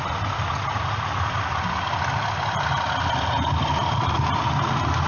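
OO gauge model train running along the track: motor hum and wheels rumbling on the rails, getting louder as it comes closer, with sharp clicks over the rail joints in the second half.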